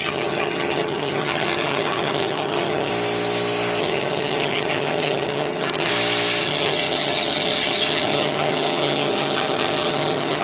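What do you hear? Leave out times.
Stanley air compressor running steadily, with the hiss of an air blow gun coming and going as it blows dust out of a desktop PC case.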